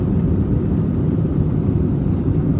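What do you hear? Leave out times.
Steady, low cabin noise of an Airbus A320-200 climbing after take-off: engines and airflow heard from inside the cabin over the wing.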